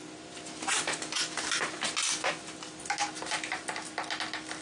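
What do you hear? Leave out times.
Small metal parts and hand tools clinking and clattering while hose clamps are fitted on a rubber fuel hose at a fuel regulator's brass fitting. The clicks come irregularly.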